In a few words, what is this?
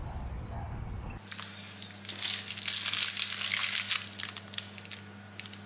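plastic wrapper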